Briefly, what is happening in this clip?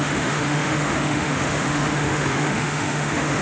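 Rice combine harvester running steadily under load while it harvests: a loud, even engine drone over a dense mechanical rush that holds without change.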